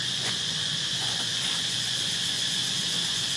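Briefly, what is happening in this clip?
Steady, high-pitched insect chorus that goes on without a break, with a low steady hum beneath it.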